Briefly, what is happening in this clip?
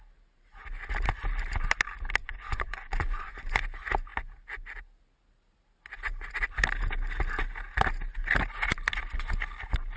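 Handling noise from a camera fixed to a stick that a dog is carrying in its mouth: dense rattling, scraping and knocking as the stick jolts while the dog moves through snow.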